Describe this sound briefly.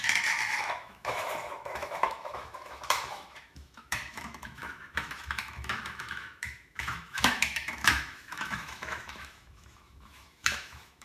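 Beagle puppy playing with toys on a hardwood floor: irregular bursts of crackling and clicking as a toy is mouthed, shaken and knocked about, with claws tapping on the boards.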